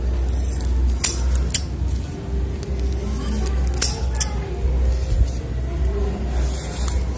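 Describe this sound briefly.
Large rusty scissors snipping through a folded stack of thin plastic carry bags. There are about seven sharp snips, several in quick pairs, over a steady low hum.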